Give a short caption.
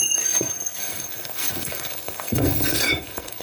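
Meatballs cooking in a steaming pan on the stove, a steady sizzle and bubble, broken now and then by the knocks and scrapes of a utensil against the pan.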